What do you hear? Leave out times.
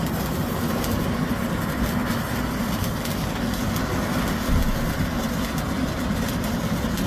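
Hand-held Weco Zauberlichter bengal stick burning, giving a steady hiss with many fine crackles.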